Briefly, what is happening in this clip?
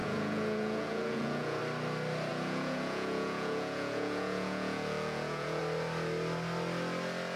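Carbureted 427 cubic-inch Ford Windsor small-block V8 on an engine dyno.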